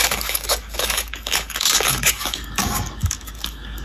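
Small clear plastic zip bag crinkling and rustling in the hands, in short irregular bursts.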